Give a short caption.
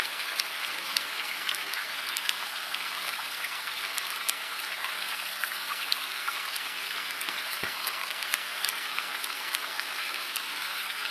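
Steady rush of a fast-flowing river.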